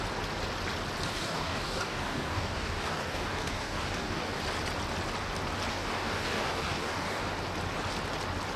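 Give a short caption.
Steady rushing of wind and water at the waterside, with a low steady hum underneath.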